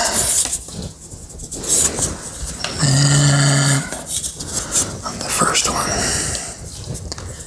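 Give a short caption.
Thin laser-cut plywood clock parts being handled and pressed together, making scattered light clicks and taps, with soft whispered muttering.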